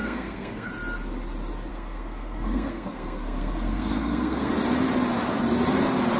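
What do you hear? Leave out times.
Komatsu GD755 motor grader's diesel engine running under load while clearing snow, its pitch rising and falling as it works.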